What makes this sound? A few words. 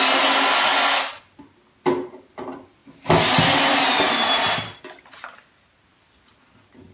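cordless drill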